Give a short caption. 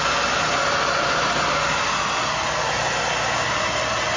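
Handheld hair dryer blowing steadily while drying a small dog's wet fur.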